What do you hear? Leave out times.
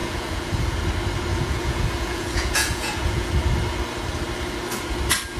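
Hydraulic exhaust pipe bender running while it bends a length of exhaust tubing.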